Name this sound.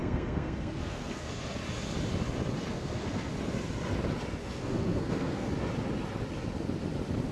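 jet airliner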